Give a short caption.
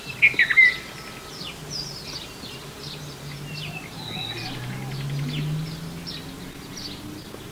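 Small birds chirping and twittering on and off.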